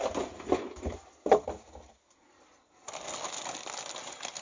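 Handling a large plastic bag of model-kit sprues on a tabletop: irregular knocks and thumps of the plastic parts, the loudest about one and a half seconds in. After a short quiet gap, a steady crinkling of the clear plastic bag begins about three seconds in.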